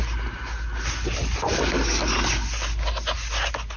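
Paper pages of a hardback coloring book being turned by hand: a faint rustle and slide of paper, with two sharper flicks, one at the start and one about one and a half seconds in.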